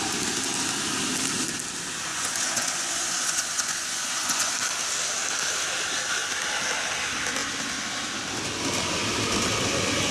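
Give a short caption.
N-gauge model trains running on sectional track: a steady rattle of fine clicks from wheels on the rails.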